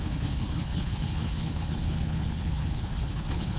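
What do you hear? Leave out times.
1971 Harley-Davidson XLH Sportster's air-cooled V-twin engine running under way, now on a modern CV carburetor and running smoothly.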